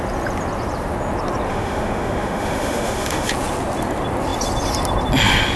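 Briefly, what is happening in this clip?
Steady wind rumble on the microphone of a canoe on open water.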